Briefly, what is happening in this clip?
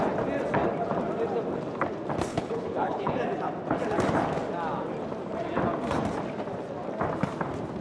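Amateur boxing bout: scattered shouting voices from ringside.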